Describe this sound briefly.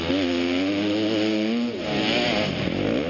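KTM MX2 motocross bike's single-cylinder engine under race throttle, heard from the rider's helmet camera: the engine note climbs and falls back again and again as the rider opens and shuts the throttle through the gears, with brief drops in level several times.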